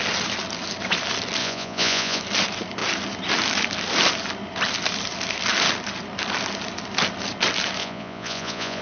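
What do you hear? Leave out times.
Plastic mailer bag crinkling and rustling irregularly as hands rub, turn over and open it.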